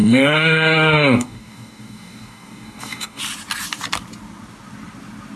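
A person's voice imitating a cow's moo: one long 'Moooo' of a bit over a second, rising slightly in pitch and then falling. A few seconds later come faint rustles of a book page being turned.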